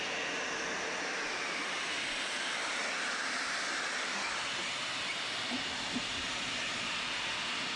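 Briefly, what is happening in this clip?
Home-built auger-type continuous concrete mixer running steadily, its auger screw churning concrete mix through the barrel, with a steady hum under the machine noise.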